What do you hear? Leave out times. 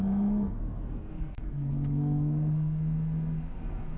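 2017 BMW M240i's turbocharged 3.0-litre inline-six running under acceleration.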